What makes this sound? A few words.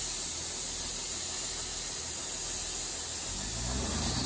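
diesel train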